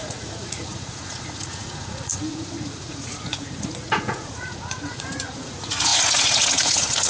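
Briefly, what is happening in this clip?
Egg-coated potato chops deep-frying in hot oil in a karahi: a steady sizzle with scattered crackles and pops.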